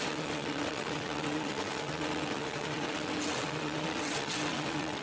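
Clay-brick making machinery running steadily as it works lumps of moist clay: a constant mechanical drone with a steady low hum.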